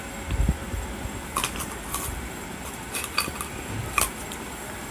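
Plastic grinder jar being handled: a low thump about half a second in, then several light, sharp clicks and taps of plastic.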